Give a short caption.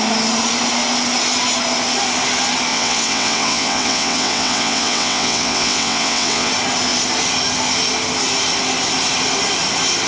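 Several F/A-18 Hornets' General Electric jet engines running on the ramp for pre-flight checks: a loud, steady jet roar and hiss.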